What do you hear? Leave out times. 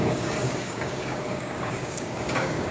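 Automatic carton folder gluer line with its conveyors and strapper running: a loud, steady mechanical din with a constant high hiss and occasional short knocks.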